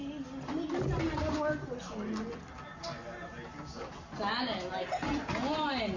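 Indistinct voices, the speech not made out, with a short knock or bump about half a second in.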